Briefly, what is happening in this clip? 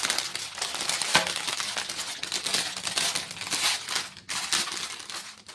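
Plastic packaging crinkling and rustling as hands unwrap a black plastic mailer bag and handle clear plastic-wrapped sponge brushes, in loud uneven spells with a few short pauses.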